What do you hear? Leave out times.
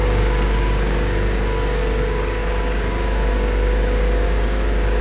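Richpeace multi-needle high-speed quilting machine running in production, a steady mechanical din with a constant hum over an even low rumble.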